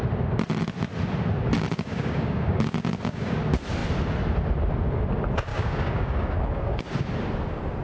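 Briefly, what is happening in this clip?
Daytime fireworks barrage.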